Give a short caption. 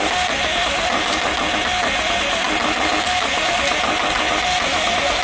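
Ballot tabulator's built-in printer running as it feeds out the election results tape: a steady mechanical whir with a tone and many small clicks.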